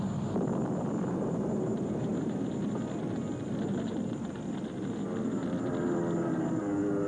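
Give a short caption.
Piston-engined propeller aircraft running, a steady rough engine din.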